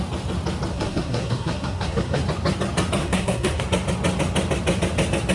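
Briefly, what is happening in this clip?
Frick steam traction engine running steadily under load, belted to a Baker fan, with a fast, even beat.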